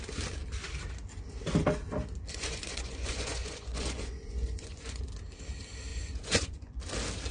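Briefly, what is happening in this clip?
Clear plastic wrapping crinkling and being pulled off a glass-topped bathroom scale in irregular rustling bursts.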